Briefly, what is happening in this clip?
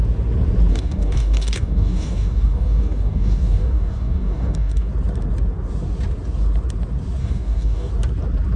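Inside the cabin of a 2018 Toyota 4Runner driving fast on a dirt road: a steady low rumble of tyres and suspension over the unpaved surface, with scattered light knocks and rattles.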